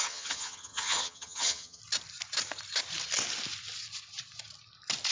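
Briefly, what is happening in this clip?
Husk sheaths being torn and stripped off fresh bamboo shoots by hand, a dense, irregular run of sharp snaps and crackling from the stiff husks and dry bamboo litter.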